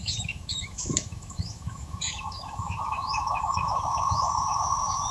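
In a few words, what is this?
baby bird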